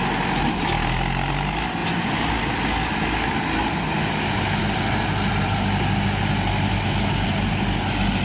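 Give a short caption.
Swaraj tractor's diesel engine running steadily under load as it pulls a fully loaded trolley through deep mud.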